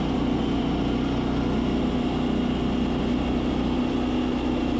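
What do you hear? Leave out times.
Woodland Mills HM122 portable bandsaw mill sawing through a log, its gas engine running steadily under load as the band blade cuts the wood.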